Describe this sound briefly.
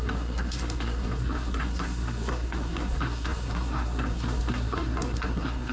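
The diesel engine of a compact tracked loader running steadily under load, heard from inside its cab, with a constant stream of clicks and rattles as the machine pushes dirt and brush.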